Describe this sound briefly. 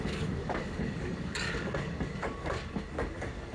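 Passenger train coaches running on the track: a steady rumble with repeated clickety-clack of the wheels over rail joints.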